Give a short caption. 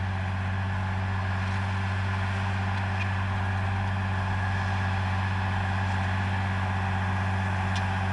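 Tractor diesel engine running under load as it pulls a disc harrow through a field.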